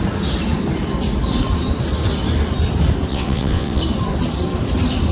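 Outdoor street ambience: footsteps scuffing on pavement at an even walking pace, with faint bird chirps from the trees.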